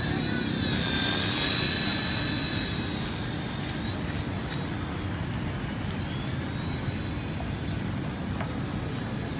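High-pitched whine of a K127 micro RC helicopter's rotor motor in flight, wavering in pitch and growing fainter as it flies away, over a steady low rumble.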